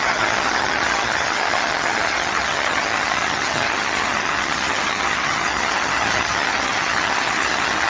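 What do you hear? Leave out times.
Mountain waterfall and stream cascading over rocks: a steady rush of water.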